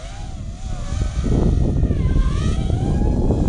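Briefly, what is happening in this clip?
Acro quadcopter's motors and propellers whining, the pitch wavering up and down as the throttle changes during manoeuvres, over a low rumble of wind on the microphone.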